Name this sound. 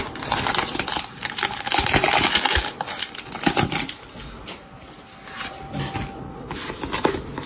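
foil wrapper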